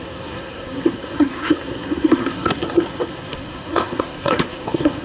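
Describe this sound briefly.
Hard plastic parts of a Kärcher window-cleaner spray bottle being handled and fitted together: irregular clicks, taps and light knocks.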